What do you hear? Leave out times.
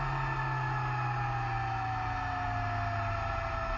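BMW S1000R's inline-four engine running on the move.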